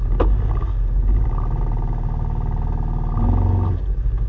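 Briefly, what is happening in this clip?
Off-road 4x4 vehicle's engine running at low speed over a rocky trail, a constant low rumble heard from the hood.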